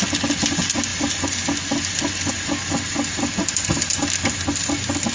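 Eggplant slices frying in a little oil on a hot tawa: a steady sizzle with fine crackling.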